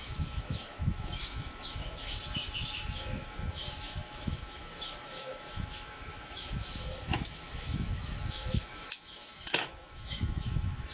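Stretch knit fabric rustling and being handled on a sewing table, with small birds chirping repeatedly in the background. Two sharp clicks sound in the second half.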